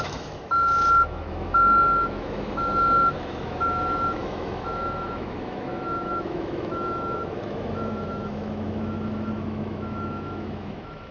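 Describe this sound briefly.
Caterpillar backhoe loader's diesel engine running steadily.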